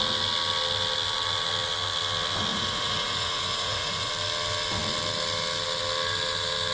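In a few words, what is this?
CNC router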